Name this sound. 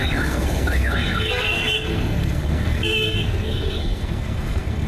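traffic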